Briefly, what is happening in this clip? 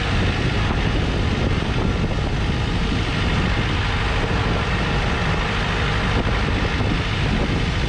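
John Deere 4066R compact tractor's three-cylinder diesel running steadily under way, with a faint whine. Heavy wind rumble on the roof-mounted camera.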